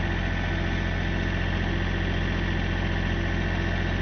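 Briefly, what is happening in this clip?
John Deere 3025E compact tractor's three-cylinder diesel engine running steadily under load as it drives a PTO post hole digger auger boring into sandy soil.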